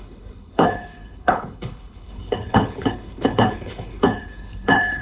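Ground almond and walnut powder being emptied from the plastic bowl of an electric mini chopper onto a ceramic plate. The blade insert is lifted out and a wooden spatula knocks and scrapes against the bowl, giving about eight sharp knocks, some leaving a short ringing tone.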